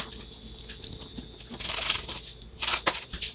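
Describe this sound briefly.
Chef's knife cutting through raw fish fillets on a plastic cutting board: faint, scattered taps and crunches of the blade through the flesh and against the board.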